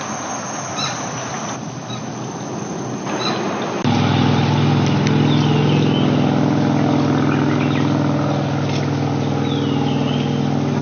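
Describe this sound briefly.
Outdoor ambience with a steady high hiss and many short, repeated bird chirps.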